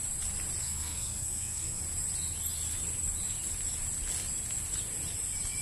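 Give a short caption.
Outdoor ambience of a steady high-pitched insect drone.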